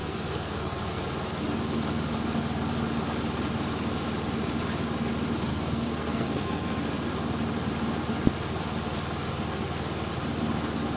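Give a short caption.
Inboard engine of an Albin Vega 27 sailboat running steadily while motoring, a constant drone, with a few brief sharp clicks.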